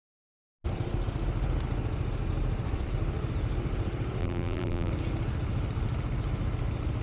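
Engine of a WMoto RT3 250 cc maxi scooter running steadily, a low pulsing rumble that starts abruptly about half a second in.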